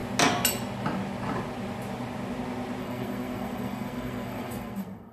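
Steady mechanical hum, as of a shop fan or compressor, with a single sharp knock about half a second in; the hum fades out near the end.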